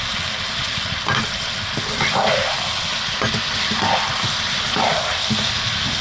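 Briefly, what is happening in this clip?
Chicken pieces and spices sizzling in a metal kadai, stirred with a wooden spatula that scrapes and knocks against the pan.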